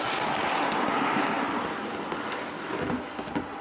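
Bachmann Class 37 OO gauge model diesel locomotive running past on model railway track: motor whirr and wheels on the rails, with scattered clicks. It is loudest as it passes close, about a second in, then slowly fades.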